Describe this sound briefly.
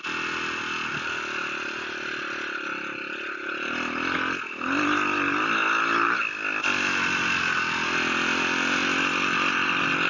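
Dirt bike engine running on a trail ride, revving up and down with the throttle.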